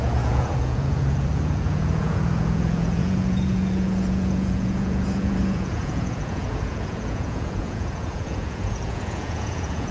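Road traffic: cars driving across a railroad crossing. One engine's note rises slowly and steadily for about six seconds, then cuts off suddenly.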